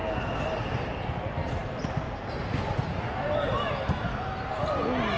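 Busy gymnasium during volleyball play: volleyballs bouncing and thudding on the hard floor in quick, irregular succession, under overlapping voices of players and spectators.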